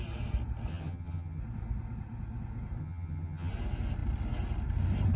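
Engine of an old square-body Suburban running with a steady low rumble, growing louder near the end, as it sits hitched by a tow strap to a rolled pickup.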